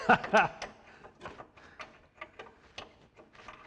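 A hand ratchet clicking in short, irregular strokes, a few clicks a second, as a last bolt left done up is undone before the tractor is split. A short burst of a man's voice comes right at the start.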